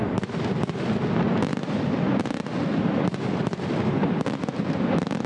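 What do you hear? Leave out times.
Italian daytime (diurno) fireworks display firing a dense, continuous barrage: rapid overlapping bangs merge into a steady rumble, with many sharp cracks on top.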